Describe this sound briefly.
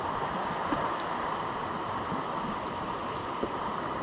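Mountain river water rushing steadily over rocks in a shallow riffle.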